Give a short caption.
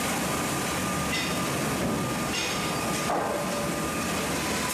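Industrial sawmill line running: the steady, loud mechanical din of a band saw machine and its conveyor.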